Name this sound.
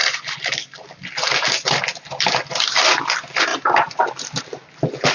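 foil bag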